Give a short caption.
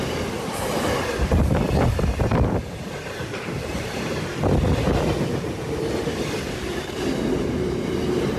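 Freight train of container wagons passing close by, steel wheels clacking over the rail joints amid a steady rumble and rattle of the wagons.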